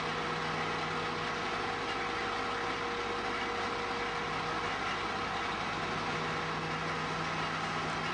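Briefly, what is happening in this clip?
Fire appliance engines running steadily, a continuous drone.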